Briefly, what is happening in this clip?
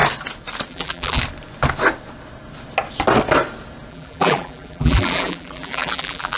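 Trading-card pack wrappers crinkling and tearing, mixed with many short taps and knocks from cards, packs and a card box being handled on a table.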